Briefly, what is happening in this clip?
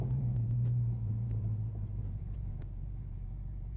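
1969 Dodge Super Bee's 383 V8 running through its dual exhaust as the car is driven, heard from inside the car.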